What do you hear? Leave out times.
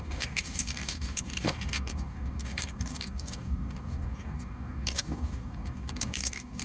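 Light, irregular clicks and taps of a TV remote control's plastic and metal casing parts being handled and pressed together, over a faint steady low hum.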